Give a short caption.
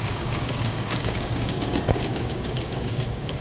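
Aristo-Craft G-scale 0-4-0T model locomotive and cars running on brass track, heard up close from on board.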